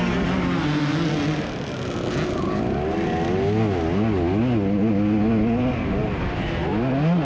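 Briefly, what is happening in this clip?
Dirt bike engine, heard from the bike itself as it is ridden around a motocross track, revving up and falling back again and again as the throttle is worked.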